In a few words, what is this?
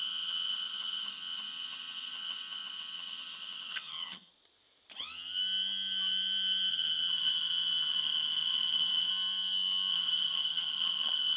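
trim motor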